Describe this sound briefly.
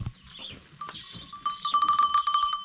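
Goats with bells around their necks, the bells clanking and ringing on and off.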